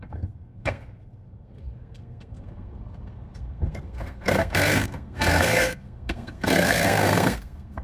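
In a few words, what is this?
power drill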